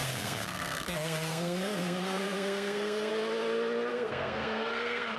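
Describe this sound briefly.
Toyota GR Yaris Rally1 rally car's turbocharged four-cylinder engine at full throttle, pitch climbing through the gears with sharp drops at each shift and lift. Several passes follow one after another.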